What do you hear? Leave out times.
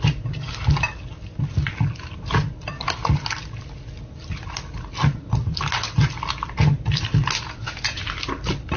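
Slime being mixed and squished, with a dense, irregular run of sticky pops, clicks and crackles.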